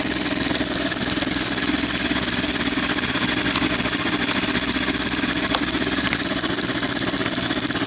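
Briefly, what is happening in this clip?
Boat's outboard motor idling steadily with an even, rapid pulse.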